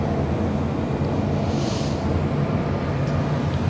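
A steady low room hum, with a soft, drawn-out exhale about two seconds in.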